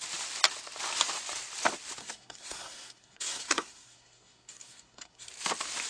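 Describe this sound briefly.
Thin plastic delivery bag rustling and crinkling as it is unpacked, with light clicks and knocks of small plastic containers being set down on a table.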